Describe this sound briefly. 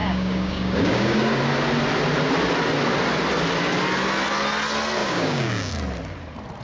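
1959 Cadillac Coupe DeVille drag car's engine running steadily at the starting line.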